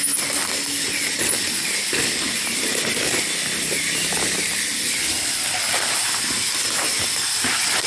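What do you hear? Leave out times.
Footsteps and rustling through forest undergrowth, irregular soft crunches and brushes of leaves, over a steady high hiss of night insects.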